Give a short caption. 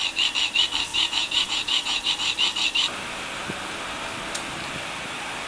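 Small hacksaw cutting through a thin aluminium strip.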